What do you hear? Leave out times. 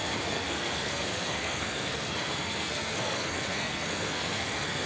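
Steady outdoor rushing ambience.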